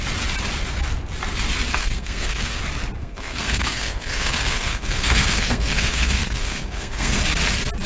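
Small paint roller rolling emulsion onto a plasterboard wall: a faint, hissy rubbing in repeated strokes, broken by short pauses between strokes.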